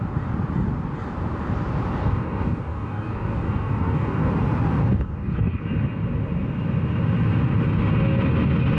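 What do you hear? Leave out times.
Boeing 757-200 jet engines at takeoff power.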